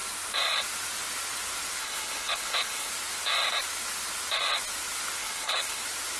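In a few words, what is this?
static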